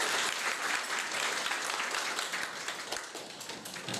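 Audience applauding, a dense patter of hand claps that slowly dies down near the end.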